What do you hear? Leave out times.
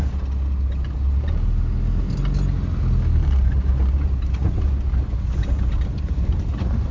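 A four-wheel-drive vehicle driving slowly over a rough, muddy track, a heavy low rumble of engine and ground noise.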